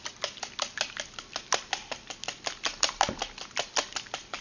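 Wire whisk beating eggs in a bowl, its tines clicking quickly and evenly against the bowl, about six clicks a second; the beating stops just before the end.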